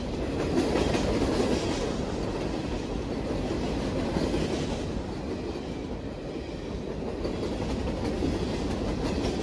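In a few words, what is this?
freight train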